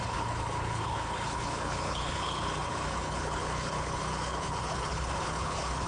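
A road vehicle driving: a steady low engine and road rumble, with two short faint beeps about a second and one and a half seconds in.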